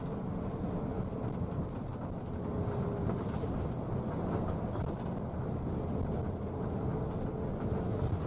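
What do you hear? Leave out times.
Intercity bus driving at speed, heard from inside the cabin: a steady low rumble of engine and road noise.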